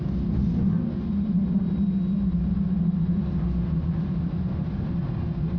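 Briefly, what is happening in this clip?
Interior running noise of a Vario LF2 plus low-floor tram.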